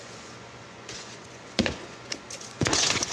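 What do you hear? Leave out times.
Rustling and crackling as packaging and a stiff printed picture are handled and pulled from a cardboard box.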